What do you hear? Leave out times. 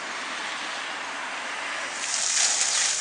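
Steady outdoor background noise that dips briefly to near silence between shots.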